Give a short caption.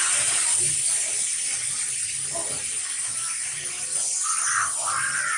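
A loud, steady, high-pitched hiss that starts and stops abruptly and fades slightly over its length.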